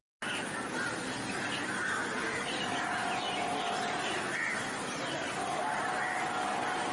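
Birds calling over a steady outdoor background, starting just after a brief moment of total silence.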